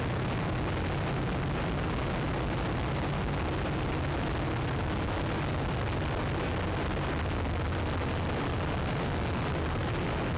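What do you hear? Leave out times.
Motorcycle ridden at a steady pace: the engine drones evenly under a constant loud rushing noise.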